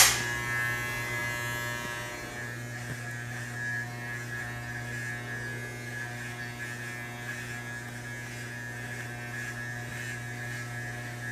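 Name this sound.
hair clippers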